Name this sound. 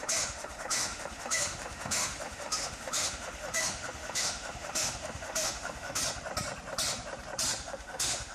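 stationary engine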